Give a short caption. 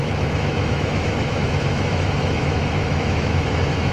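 DAF city bus diesel engine running steadily.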